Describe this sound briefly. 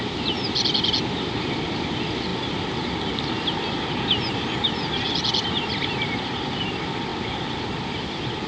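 Wild birds chirping and calling: many short, high chirps scattered throughout, with a few denser flurries of calls, over a steady low background rush.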